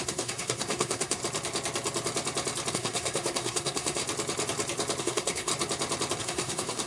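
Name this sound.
model steam engine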